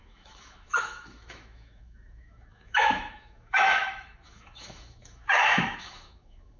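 Boxer puppy play-barking: one small bark about half a second in, three loud barks at about two and a half, three and a half and five and a half seconds in, and a short faint one near the end.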